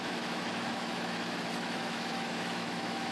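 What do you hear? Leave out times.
A sailboat's auxiliary engine running steadily at a constant speed while motoring, a low, even hum over a steady hiss.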